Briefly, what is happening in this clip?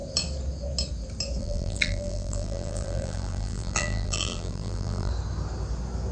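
A person chewing and eating close to the microphone.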